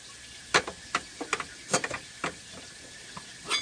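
Light metallic clicks and taps as a steel backpacking pot and its lid are handled, about eight in all, scattered irregularly. Near the end there is one ringing clink of metal on metal.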